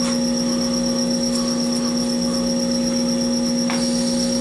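Taig lathe's motor and spindle running with a steady hum while a 7/16-inch twist drill, fed from the tailstock, drills into the spinning workpiece; the bit is cutting on only one flute. A brief tick about four seconds in.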